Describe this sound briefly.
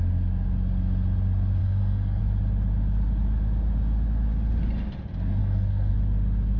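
Narrow-gauge diesel locomotive running with a steady low rumble.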